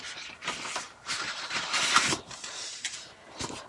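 Paper sticker sheets rustling and sliding as they are handled, in several short uneven patches.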